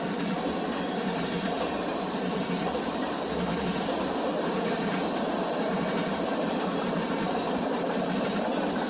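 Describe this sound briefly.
Freight train of tank cars rolling past close by.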